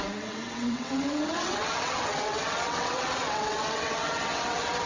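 McLaren 675LT's twin-turbo V8 (M838T) running loud through its custom Secret Weapon exhaust on a chassis dyno. It starts suddenly, climbs in revs over the first two seconds, then holds steady at high revs.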